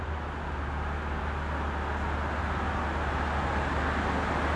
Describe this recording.
Recording of the s Gravendijkwal´s tunnel. Cars of different types and sizes. Recorded with zoom H8